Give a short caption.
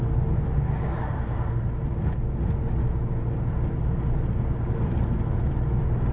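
Steady engine drone and road noise of a heavy truck at cruising speed, heard from inside its cab.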